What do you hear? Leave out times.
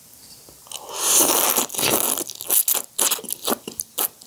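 Close-miked mouth sounds of a person eating soupy noodles.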